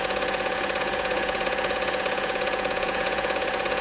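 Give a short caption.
Cine film projector running: a steady, unchanging mechanical noise with constant tones held through it.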